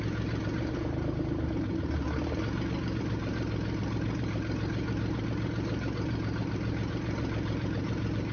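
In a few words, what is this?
car engine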